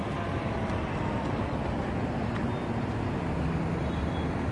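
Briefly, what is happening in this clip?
Steady rumble of road traffic, with a faint engine hum underneath.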